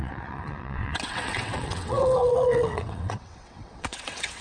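A porcelain toilet thrown from a parking-garage roof smashes on the ground below with a sharp crash about four seconds in. Before that comes a few clattering knocks and a long shout, which is the loudest sound.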